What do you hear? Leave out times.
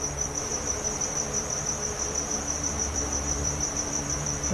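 Crickets chirping in a steady, high-pitched pulsing trill, over a faint low hum, with a soft knock or two.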